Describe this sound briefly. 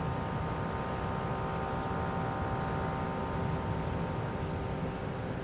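Steady drone of a ro-ro car carrier's machinery.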